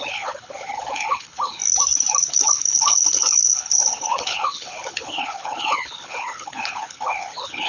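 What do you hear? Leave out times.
White-breasted waterhens calling.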